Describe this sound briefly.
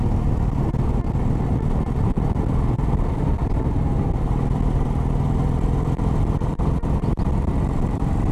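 Royal Enfield Bullet's single-cylinder engine running steadily as the motorcycle cruises, heard from on the bike with wind rushing past.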